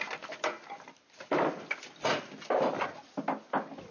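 Split firewood logs being tossed and stacked into a galvanised metal box trailer: an irregular run of wooden knocks and clatters against the trailer bed and the other logs, with several louder ones in the second half.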